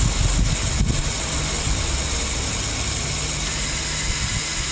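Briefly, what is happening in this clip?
Small electric motors and plastic gearing of a motorised Lego Technic crane truck whirring as the crane boom and winch work, the pitch of the whine stepping as motors switch on and off several times. Gusts of wind rumble on the microphone now and then.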